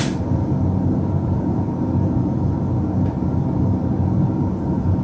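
Steady low room hum, with a tarot card set down on the table in a single sharp click just after the start and two faint ticks later.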